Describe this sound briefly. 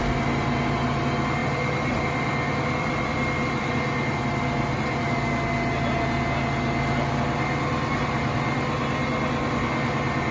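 Sewer cleaning and vacuum truck running its engine and pumps steadily: a low rumble under several held whining tones.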